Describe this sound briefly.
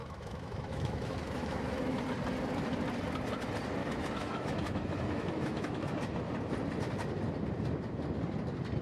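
BR Class 31 diesel locomotive 5580 (31162), with its English Electric 12SVT engine, passing with a train of coaches.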